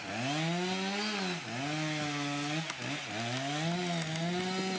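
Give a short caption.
Chainsaw cutting through a conifer trunk at high revs, its pitch dipping and recovering several times as it bogs in the cut.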